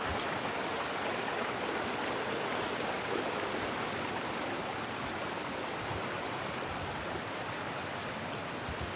Feldberg, Feldsee - up the stream
walking up the hill, following intricate stream, spread onto many smaller veins. finally approaching a place where the water is really gushing.
Feldberg, Germany